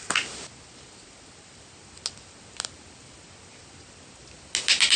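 Sharp clicks and snaps of hard plastic from a donut-shaped plastic slime container being handled, one loud click about half a second in, two lighter ones around two and three seconds, and a quick run of about five clicks about five seconds in.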